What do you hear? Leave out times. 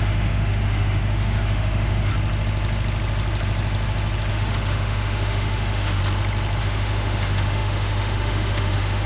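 Renault 651-2 tractor's diesel engine running steadily as it pulls and drives a New Holland 68 small square baler through the hay.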